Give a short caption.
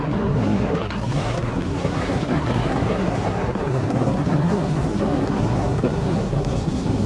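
Thunderstorm: loud, continuous rumbling thunder with rain falling.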